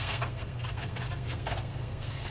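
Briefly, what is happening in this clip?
Breaded chicken strips frying in hot oil in a skillet: a faint, steady sizzle with a few short, louder bursts.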